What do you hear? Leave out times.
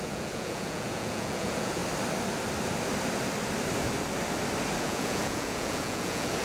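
Ocean surf breaking and washing in, a steady rushing noise with no let-up.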